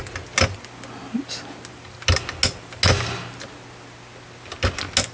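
Several sharp, separate clicks and taps of a metal dental sickle scaler knocking against the guide of a Perio Star instrument sharpener as it is seated and lined up, over a faint steady low hum.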